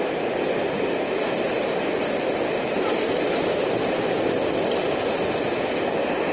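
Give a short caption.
Rushing river rapids: a steady churning whitewater noise around a raft moving through them, with a few faint, brief voices.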